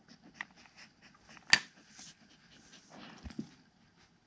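Siberian husky sniffing and breathing at a plastic Trixie Activity Flip Board treat puzzle, with light clicks and knocks from its plastic pieces. One sharp click, a little under two seconds in, is the loudest sound.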